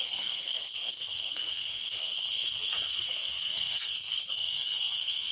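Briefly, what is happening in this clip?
Steady chorus of night insects such as crickets: several high-pitched trills, one pulsing in a fast repeating pattern.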